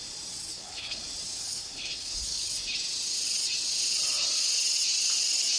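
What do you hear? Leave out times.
Insects chirring in dense tropical vegetation.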